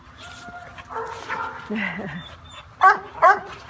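A dog barking twice, two short, sharp barks about half a second apart near the end.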